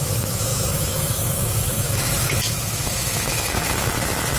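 Steady rushing air from a Bambu Lab Smoke Purifier fume extractor, with the sizzling hiss of a 60 W fiber MOPA laser engraving slate. There is one short sharp sound about two and a half seconds in, and the hiss gets louder near the end.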